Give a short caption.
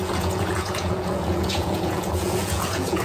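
Water running into a bathtub.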